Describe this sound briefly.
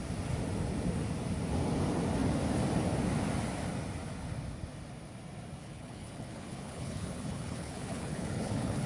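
Atlantic surf breaking on a sandy beach.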